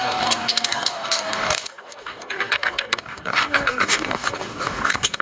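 Zipline trolley pulleys running along the steel cable with a steady whine that sinks slowly in pitch as the rider slows, stopping about one and a half seconds in. Then come scattered metallic clicks and knocks of harness and trolley gear being handled.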